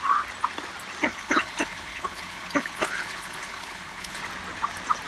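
Mallard ducks feeding on corn on wet ground: an irregular scatter of short clicks and taps from their bills pecking, with a brief soft duck call about a quarter second in.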